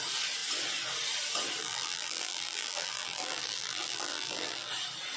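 Onion and ginger-garlic paste sizzling in oil in a large aluminium kadai, while a long metal spatula stirs and scrapes the pan with strokes about once a second. The masala is being fried until the paste is cooked through.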